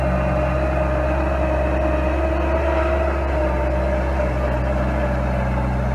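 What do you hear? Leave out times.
Skid steer engine running steadily under load while its hydraulic tree saw attachment cuts into the base of a mesquite trunk.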